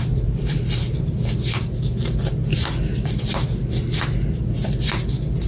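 Magic trading cards being flipped through one by one from a freshly opened booster pack: a string of light card snaps and slides, about one a second, over a low steady hum.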